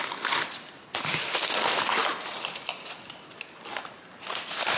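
Black plastic binding combs clicking and rustling against each other and the cardboard box as they are handled and pulled out. The handling comes in irregular bursts: busiest about a second in, with a quieter stretch before more near the end.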